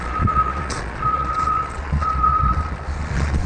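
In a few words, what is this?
reversing alarm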